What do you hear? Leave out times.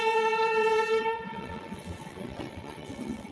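Electric locomotive horn of an Indian Railways express.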